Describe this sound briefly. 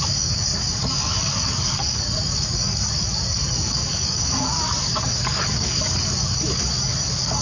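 Steady high-pitched insect chorus, a continuous buzz, with a few short faint calls and a couple of sharp clicks.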